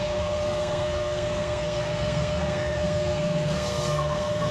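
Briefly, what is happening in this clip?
A steady electric hum over a low, even rumble.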